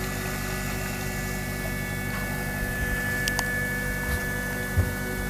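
Steady electrical-sounding hum made of several constant tones, with a few faint clicks in the middle and a soft low thump near the end.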